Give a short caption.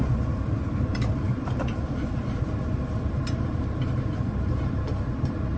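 Scattered clinks and knocks of dishes and utensils over a steady low hum.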